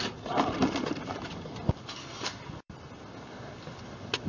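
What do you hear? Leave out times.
Scattered knocks, clatter and shuffling of scrap and plastic buckets being loaded into a car's back seat.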